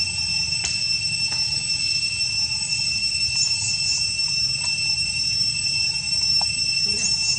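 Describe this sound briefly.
Steady, high, ringing drone of insects in the forest.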